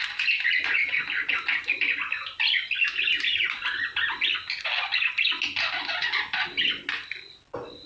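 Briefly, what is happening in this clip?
Budgerigars chattering in long runs of quick, busy chirps with short pauses.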